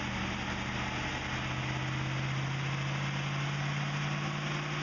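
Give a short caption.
Supercharged 5.4-litre V8 of a Ford F-150 SVT Lightning running on a chassis dyno at low, fairly steady engine speed.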